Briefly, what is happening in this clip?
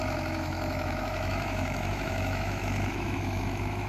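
Belarus tractor's diesel engine running steadily as it pulls a 16-disc harrow through ploughed soil.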